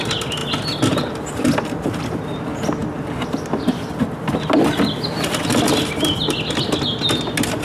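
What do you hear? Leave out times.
Scattered knocks and clunks as an old electrical control box is handled and worked loose from the base of an insulation blower. Birds chirp at times in the background.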